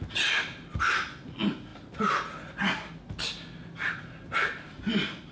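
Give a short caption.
A man panting hard from high-intensity exercise.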